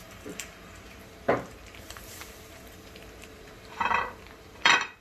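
Kitchen dishes and metal utensils clattering: a sharp knock about one and a half seconds in, then two louder clatters near the end.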